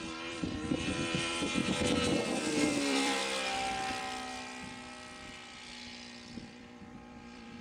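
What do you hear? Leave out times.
Fuel-engined radio-controlled model PC-21 flying past: the engine's steady drone grows louder.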